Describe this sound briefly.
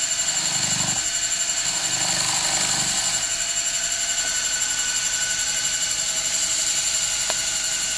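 Small cue lathe running steadily, its motor giving a constant hum with several steady whining tones, while a leather cue tip is sanded as it spins.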